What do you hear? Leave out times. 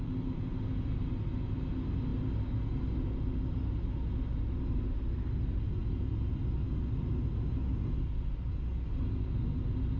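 Inside a moving car: the engine drones and the tyres rumble steadily on the road, with a couple of brief dips in the engine note.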